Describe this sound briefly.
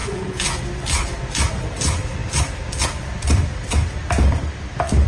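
Steel cleaver chopping green onions on a wooden chopping block.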